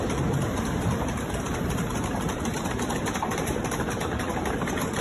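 N700-series Shinkansen bullet train pulling out of the station, its last cars sliding past the platform with a steady rush of wheel and air noise.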